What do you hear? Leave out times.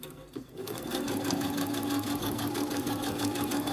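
Domestic electric sewing machine stitching a seam through two layers of fabric.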